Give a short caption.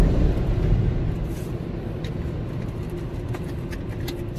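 Ryko Thrust Pro car-wash dryer blowers blasting air over the car, heard from inside the car.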